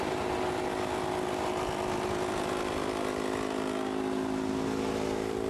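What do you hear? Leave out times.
Small motorcycle engines of sidecar tricycles running at road speed, with wind and road noise from a moving vehicle. The engine drone is steady.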